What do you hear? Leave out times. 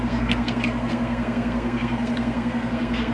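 A steady low hum, with faint scattered clicks and smacks from chewing a mouthful of pizza.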